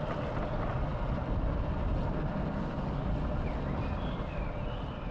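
A vehicle running as it drives along a jungle track, a steady low rumble with a brief knock right at the start. A bird gives a few short whistled calls in the second half.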